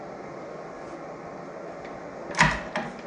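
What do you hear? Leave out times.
Tennis racket being worked on a stringing machine while the strings are tied off: scattered sharp clicks and knocks from clamps, tools and string handling, a few of them loud, over faint commentary from a TV tennis broadcast.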